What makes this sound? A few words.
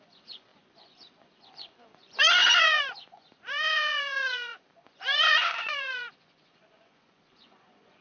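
goat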